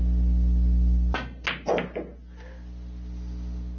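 Pool shot struck hard with draw, about one and a half seconds in: the cue tip cracks on the cue ball, the cue ball clacks into the object ball a moment later, and a few quicker knocks follow as the object ball drops into a corner pocket. A steady low hum runs under the first part and stops as the shot is played.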